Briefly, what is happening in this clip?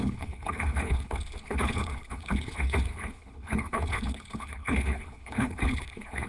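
Water slapping and rushing along the hull of an Optimist sailing dinghy under way, with irregular knocks and splashes, and gusty wind on the microphone.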